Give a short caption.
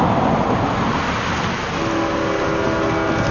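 Road traffic passing.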